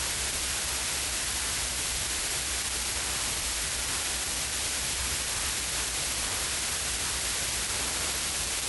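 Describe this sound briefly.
Hydrogen-oxygen (HHO) torch flame hissing loudly and steadily as it engraves concrete, with a low hum underneath.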